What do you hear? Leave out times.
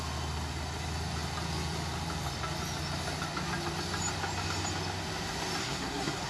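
LiuGong B160C crawler bulldozer's diesel engine running under load as it pushes earth.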